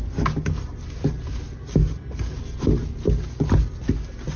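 Kitchenware being handled on a counter: a series of irregular light knocks and taps, about eight in all.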